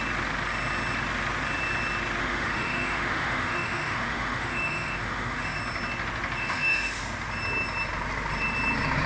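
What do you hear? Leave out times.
Scania XT truck reversing: its reversing alarm sounds steady, evenly spaced high beeps over the running diesel engine.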